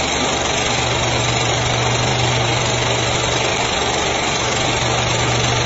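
8 mm film projector running: a steady mechanical noise with hiss and a constant low hum.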